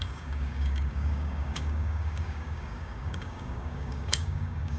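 Small metallic clicks and scrapes of a lock ring being worked by hand into its groove in a manual locking hub on a Dana 44 front axle, with one sharper click about four seconds in.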